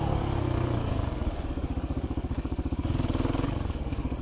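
Motorcycle engine running steadily at low revs as the bike is ridden, its firing pulses plain. It eases off briefly near the end, then picks up again.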